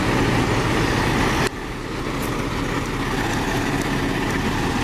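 Renault Premium truck's diesel engine idling steadily while it warms up. The sound drops suddenly in level about one and a half seconds in, then carries on.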